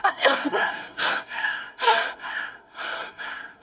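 A person gasping and panting in quick, short breaths, about two a second, some with a short voiced groan that falls in pitch.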